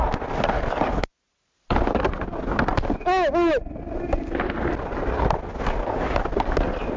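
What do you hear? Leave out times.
Ice hockey play picked up by a body-worn Bluetooth microphone: a steady scraping, rubbing rush of skates on ice and mic noise, with frequent clacks of sticks and puck.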